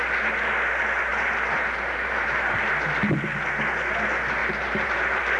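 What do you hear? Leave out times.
An audience applauding steadily after a recited poem.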